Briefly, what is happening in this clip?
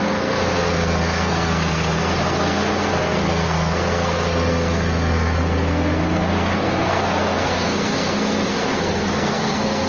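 Hyundai Robex 290LC-3 crawler excavator's diesel engine running steadily as it digs and swings sand. Its pitch dips and rises a little now and then as the load changes.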